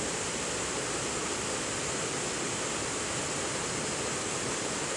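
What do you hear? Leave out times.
Waterfall plunging into a rocky pool: a loud, steady, unbroken rush of falling water.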